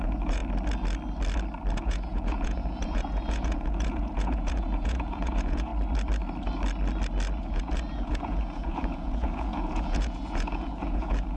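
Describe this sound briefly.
Riding noise from a bicycle-mounted camera rolling along a concrete sidewalk: a steady low rumble of wind and tyre, with frequent small clicks and rattles.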